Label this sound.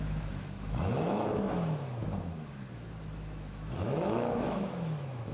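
car exhaust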